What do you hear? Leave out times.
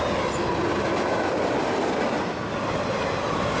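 Freight train's tank cars and boxcars rolling past at speed: a steady rumble of steel wheels on rail with the clatter of wheels over rail joints.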